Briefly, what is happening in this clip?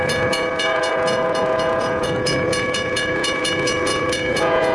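A multi-chime train horn, blown long and steady as a chord of several notes, over the rush of a railway snowplow throwing snow.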